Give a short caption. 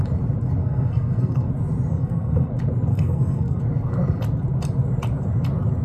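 Close-up mouth sounds of eating a barbecue rib: chewing, biting and lip smacks as many small scattered clicks, over a steady low background hum.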